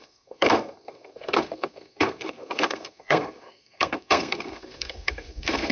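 Dry split-bamboo slats being struck and broken apart: a run of sharp knocks and cracks, about one a second, thinning out near the end.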